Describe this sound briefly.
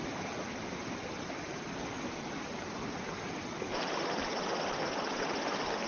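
Mountain river water rushing steadily.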